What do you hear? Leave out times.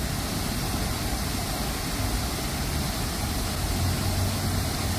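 Walker Fountain's water jets splashing into the basin, a steady rushing of water over a low hum of city traffic.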